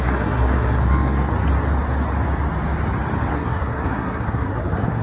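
Road traffic noise: a steady hiss and low rumble of passing cars.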